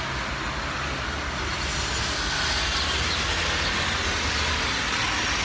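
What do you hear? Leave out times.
Steady road traffic noise with a deep rumble.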